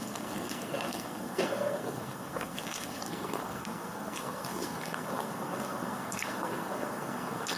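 A person biting into and chewing a mouthful of soft tortilla wrap filled with lettuce. The chewing is faint, with scattered small mouth clicks.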